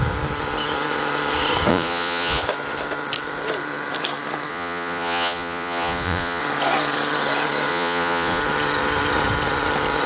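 Nitro engine of an HPI Savage XL 5.9 idling steadily at standstill during its break-in tank, with the whir of a small electric RC buggy rising and falling as it drives past.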